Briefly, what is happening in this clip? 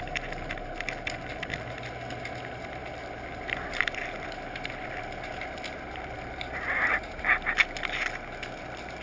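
Underwater sound picked up through a GoPro's waterproof housing as it is towed on fishing line: a steady muffled water rush, with irregular clicks and crackles scattered throughout.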